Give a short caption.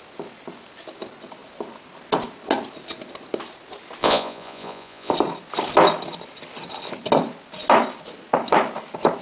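Hands pressing and smoothing a fabric filter mesh into a perforated metal filter basket.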